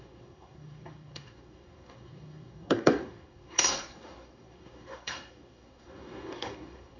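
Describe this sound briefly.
Metal kitchen utensils clattering.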